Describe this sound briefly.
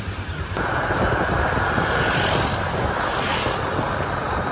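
A motorcycle engine running with a low pulsing hum.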